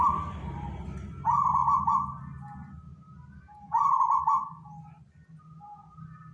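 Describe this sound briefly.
Zebra dove (perkutut), a local strain, cooing.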